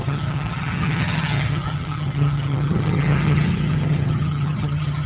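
A motor vehicle engine running, swelling in loudness twice as its pitch shifts up.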